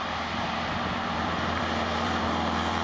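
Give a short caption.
Single-engine propeller airplane's piston engine running at full takeoff power as the plane lifts off and passes close by at low height.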